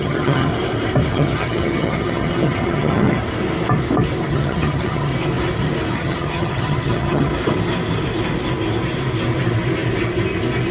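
Steady building-site noise, a hiss with a low hum under it, with a handful of sharp knocks and clacks scattered through it.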